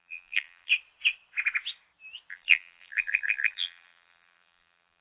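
A bird chirping: a run of short, sharp chirps and quick trills that stops about four seconds in.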